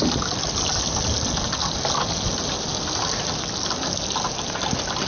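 Water spraying from the rose of a watering can and pattering onto damp compost, a faint, steady shower.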